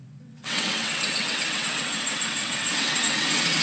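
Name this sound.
drill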